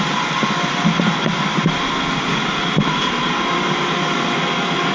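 Steady machinery hum inside a ship's engine control room, with faint constant whine tones over it. A few short sharp knocks between about one and three seconds in.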